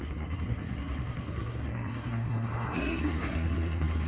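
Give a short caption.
Steady low rumble of an engine running.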